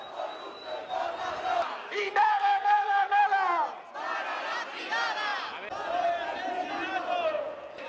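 Protest crowd chanting a slogan in unison, led by a man shouting through a megaphone, in two rounds of a few seconds each.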